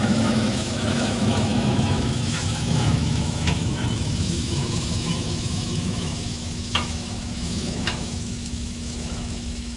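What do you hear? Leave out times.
Hash browns frying and sizzling on a Blackstone steel griddle top, with a metal spatula scraping and tapping the plate several times as it turns them.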